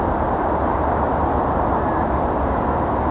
Bluebell Road, Southampton, UK - 005 Cars passing at night